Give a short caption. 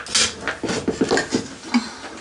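White PVC plastic pipes being handled and worked at the floor: irregular knocks, clicks and scrapes of plastic.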